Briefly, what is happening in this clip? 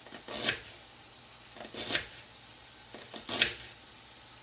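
Food frying in a skillet on an electric stove.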